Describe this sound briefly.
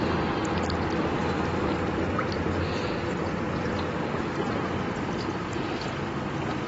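Steady sound of running, trickling water.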